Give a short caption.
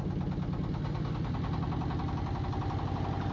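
Engine of a wooden motorboat running steadily under way.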